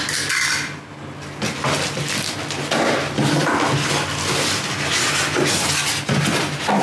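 Unpacking noise: a cardboard carton and its plastic wrap rustling and scraping, with irregular knocks and clatters, as a white foam packing insert is pulled out of the box.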